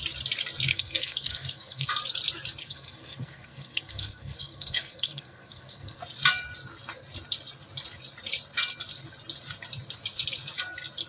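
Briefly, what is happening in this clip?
A slab of paneer frying in hot mustard oil in a metal kadhai, the oil sizzling and crackling steadily.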